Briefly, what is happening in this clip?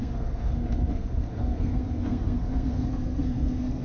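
Key System 187 electric railcar running along the track: a steady low rumble of wheels on rail with occasional clicks, under a motor whine that rises slightly in pitch as the car gains speed.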